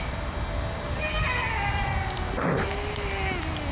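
A small child's high, drawn-out wordless cries, sliding down in pitch and then held, with a short thump about two and a half seconds in.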